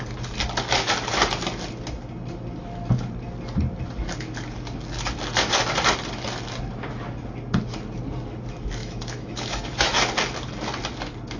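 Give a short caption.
Bowman baseball card packs being torn open and handled.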